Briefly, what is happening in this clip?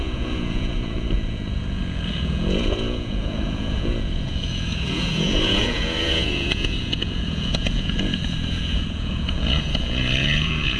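Kawasaki KX250 four-stroke single-cylinder motocross engine running hard, its pitch rising and falling again and again as the throttle is opened and closed along the track.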